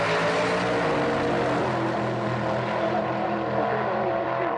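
Two drag-racing cars at full throttle accelerating down the quarter-mile: a loud, steady engine drone with several pitches at once, its high end thinning over the last couple of seconds as the cars pull away.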